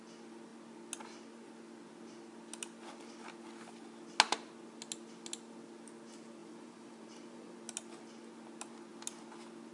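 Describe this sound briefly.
Scattered clicks of a computer mouse and keyboard, some in quick pairs.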